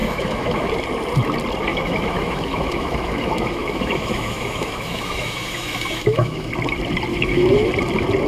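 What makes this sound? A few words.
air bubbles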